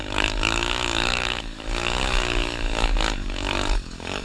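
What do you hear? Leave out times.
Dirt bike engine being ridden hard, its pitch climbing and dropping again and again as the throttle is opened and closed through the gears, over a steady low rumble.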